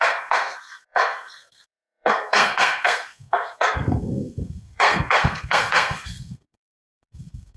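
Chalk knocking and tapping against a chalkboard as numbers and symbols are written: about a dozen short, sharp taps in small clusters, with some duller low knocks in the middle.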